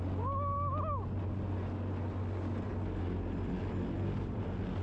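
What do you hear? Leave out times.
A 17 hp jet kayak's engine running steadily under way, a constant low hum with water rushing past.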